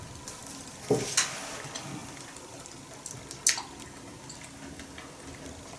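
Metal fork clicking against a china plate while eating: a few sharp clinks, about a second in, half a second later and near four seconds, with faint small ticks between.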